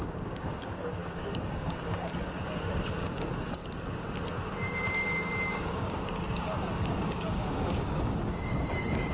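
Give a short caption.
Wind buffeting a phone microphone in wet, stormy weather: a loud, rough, unbroken rush.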